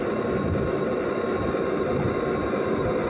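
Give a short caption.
Sound unit of an Aristocraft G-scale Class 66 model diesel locomotive playing a steady diesel engine sound through its small on-board speaker as the battery-powered model runs along the track.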